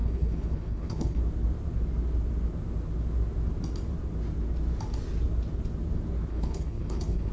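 Irregular light clicks, several seconds apart at first and closer together near the end, over a faint steady low hum.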